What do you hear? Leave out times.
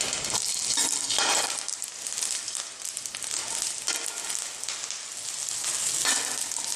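Whole green chillies sizzling and crackling in a little hot oil in a metal pan, with a metal spatula scraping the pan several times as they are stirred.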